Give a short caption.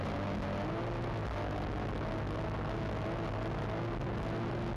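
Car engine driven hard, its pitch climbing and dropping back again and again as it accelerates and changes gear. Under it is a constant loud rushing noise.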